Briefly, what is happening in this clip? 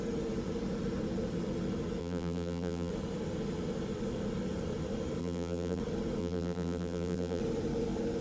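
Steady mechanical drone of a running motor.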